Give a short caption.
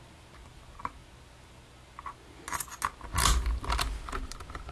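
Metal lock picks and a Vachette VIP lock being handled.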